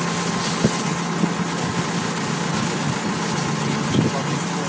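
Engine of a self-propelled field machine running steadily as it moves along the crop rows, with two brief knocks, about one second and about three and a half seconds in, the second the louder.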